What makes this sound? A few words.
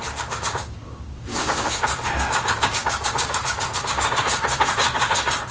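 ratchet wrench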